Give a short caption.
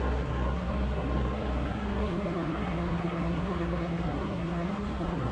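Pressure-washing rig's engine running steadily with a low drone, while a spray gun sends a hissing spray of water onto house siding and windows.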